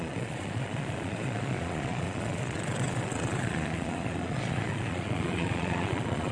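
Busy street traffic noise: a steady rumble of vehicle engines running, cutting in abruptly just after the start.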